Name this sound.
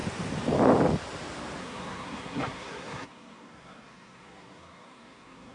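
surf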